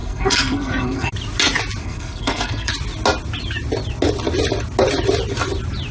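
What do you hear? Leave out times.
Metal spatula scraping and knocking against a steel wok as food is stirred, in irregular strikes, with a chicken clucking.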